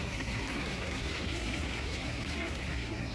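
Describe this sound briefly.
Water running steadily through a man-made fountain, flowing out of a slate chute into a stone basin and pouring over the basin's lip into the pool below.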